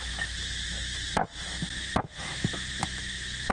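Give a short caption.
Chopping with a blade on a wooden board.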